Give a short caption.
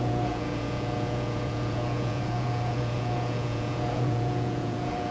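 Steady low electrical hum of a Juki industrial sewing machine's motor running idle, with no stitching.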